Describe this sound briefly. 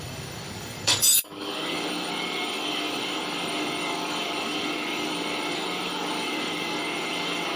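Electric mixie (Indian mixer grinder) running steadily, grinding sugar and cocoa powder into a fine powder.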